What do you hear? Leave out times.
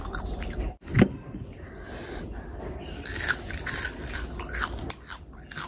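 Close-miked eating: steady chewing and biting with irregular crunches and wet mouth sounds as fried fish is eaten by hand.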